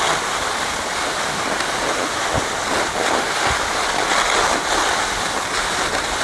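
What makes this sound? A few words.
skis on snow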